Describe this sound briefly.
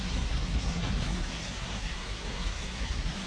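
Steady rain with rolls of thunder.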